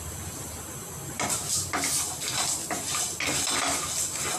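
Wooden spatula stirring and scraping whole spices (coriander seeds, sesame seeds, almonds, garam masala) around a frying pan as they are fried. It is a run of short scrapes and rattles starting about one and a half seconds in.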